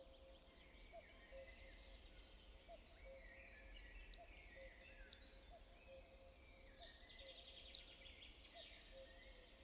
recorded with omni mics and electromagnetic antenna. cuckoo and sferics.